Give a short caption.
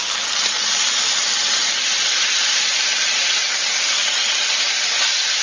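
Cubes of beef searing in hot oil in a cast iron skillet, a steady sizzle.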